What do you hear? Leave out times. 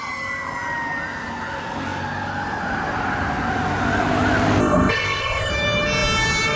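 Fire engine sirens.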